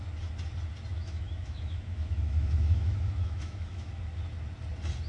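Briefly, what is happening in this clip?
Low, steady rumble of a two-car RHN diesel railcar train approaching on the tracks, with a few faint clicks.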